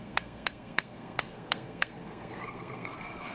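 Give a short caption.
Steel icing spatula at work on a whipped-cream cake.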